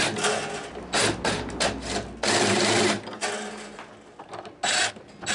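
Cordless drill with a string-winder bit whirring in several short bursts, winding the acoustic guitar's strings slack at the tuning posts.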